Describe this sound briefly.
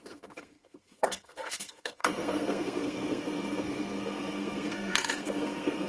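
Small metal hinges clicking and clinking as they are picked up and set down.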